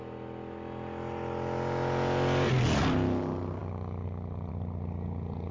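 Motorcycle engine growing louder as the bike approaches, passing close by about two and a half seconds in with a sharp drop in pitch. The engine then runs on steadily at a lower level.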